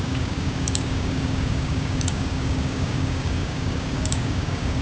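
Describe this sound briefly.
Computer mouse clicking.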